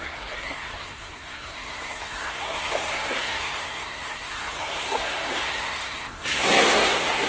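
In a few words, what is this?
ocean waves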